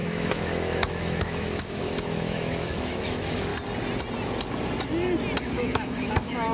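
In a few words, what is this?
cleaver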